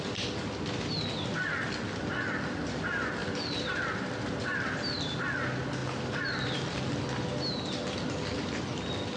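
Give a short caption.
Gentle rain falling steadily.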